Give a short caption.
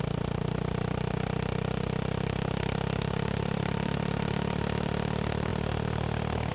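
Honda CB350 H'ness single-cylinder engine running steadily under way, heard from the rider's seat.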